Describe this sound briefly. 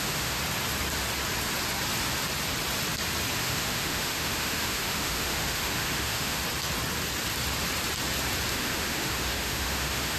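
Very heavy rain pouring steadily onto trees and paving: a dense, even hiss that does not let up, with a few single drops ticking close by.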